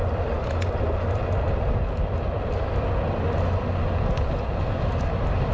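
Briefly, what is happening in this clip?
Wind rushing over a helmet-mounted camera's microphone while cycling along an asphalt road.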